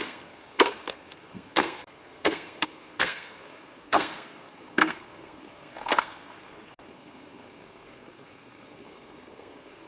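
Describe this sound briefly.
Machete chopping into green bamboo.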